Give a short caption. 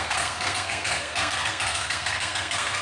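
2003 Harley-Davidson Dyna Low Rider's Twin Cam 88 V-twin running at idle through aftermarket exhaust pipes: a loud, steady, rapid run of exhaust pulses.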